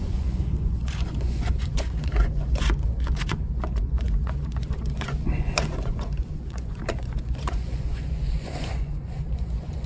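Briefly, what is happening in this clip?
Handling noises from a mobility scooter's battery pack: scattered clicks, scrapes and knocks of plastic casing, connectors and sealed lead-acid batteries being worked on by hand, over a steady low rumble.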